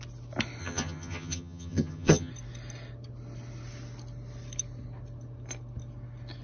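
Scattered small clicks and taps of a precision screwdriver and fingers working on an opened iPhone 8 at the battery connector, with one sharp click about two seconds in, over a low steady hum.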